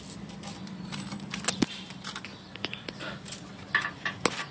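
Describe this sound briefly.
A dog licking and nosing at a handheld camera, heard as irregular wet clicks, crackles and rubbing on the microphone, mixed with handling noise, over a faint steady low hum.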